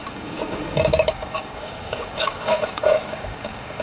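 Small clicks and light rattles from the tuner's enclosure being handled and turned over in the hand. There is a quick cluster of clicks about a second in, then a few faint ticks.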